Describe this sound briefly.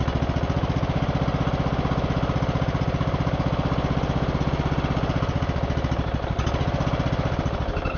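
Bolens riding mower's engine running steadily at idle on two-stroke mix dribbled by hand into the intake, its fuel tank dry. It runs evenly with no knocks or odd noises, which the owner takes for a healthy engine.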